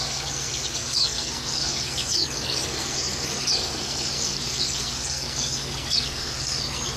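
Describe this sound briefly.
A flock of white-eyes (pleci) twittering together: dense, overlapping high-pitched chirps that never stop.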